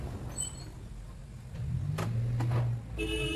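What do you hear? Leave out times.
Small motor scooter engine running, its revs rising and falling.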